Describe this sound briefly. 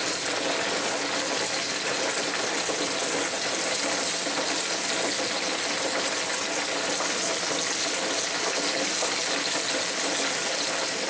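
Hot oil in an electric turkey fryer sizzling steadily, with scattered faint crackles, as the fried turkey drains above it in the raised basket.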